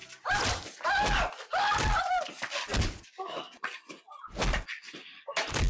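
Heavy slaps and thumps of a beating, about six blows, with voices crying out between them.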